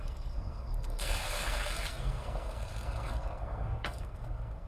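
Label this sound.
pouring water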